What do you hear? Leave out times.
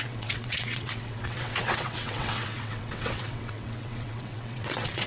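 Soft rustling and a few light clicks as a hair straightener and curling iron are pushed into the fabric side pocket of a duffel bag, over a faint steady low hum.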